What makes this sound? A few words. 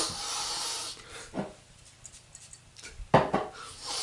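hand rubbing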